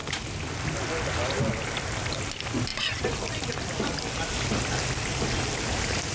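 Hotteok frying in shallow oil on a flat griddle: a steady sizzle as a metal hotteok press flattens the dough, with a few sharp clicks of the metal press and tongs.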